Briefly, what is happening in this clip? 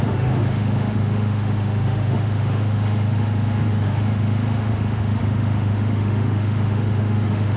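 Small gasoline engine of an Autopia ride car running steadily as the car drives along, heard up close from a mount on the car, as an even, unbroken drone.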